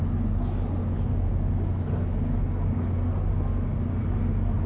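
Steady low mechanical drone with a deep, even hum.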